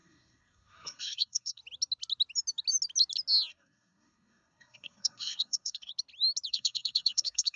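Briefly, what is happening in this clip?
Wild-caught European goldfinch singing: phrases of fast twittering notes and rapid buzzy trills, broken by short pauses.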